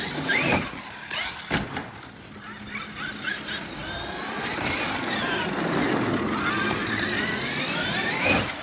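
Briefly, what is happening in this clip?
Electric RC monster truck's motor whining, rising and falling in pitch as it speeds up and slows down, with a few sharp knocks.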